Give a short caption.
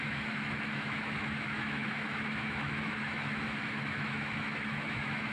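Steady machine whir with a low hum, level and unchanging.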